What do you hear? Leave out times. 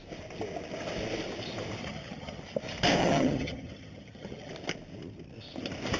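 Plastic garbage bags rustling and crinkling as they are shoved aside and rummaged through in a dumpster.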